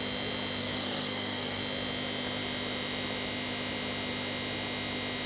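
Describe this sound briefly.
Aquarium air pump running steadily to drive a sponge filter: an even electric hum with several held tones under a constant hiss.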